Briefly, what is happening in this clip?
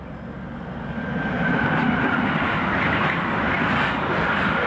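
Freight train of intermodal flat wagons carrying lorry trailers and containers passing close by at speed.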